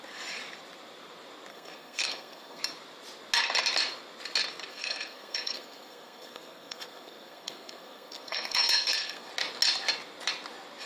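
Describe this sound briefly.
Clear hard-plastic packaging and a small plastic MP3 player being handled and set down on a wooden table: irregular clicks, taps and crinkling rustles, with louder bursts of crinkling now and then.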